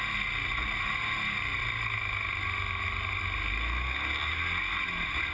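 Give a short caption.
A road vehicle being driven, heard from an onboard action camera.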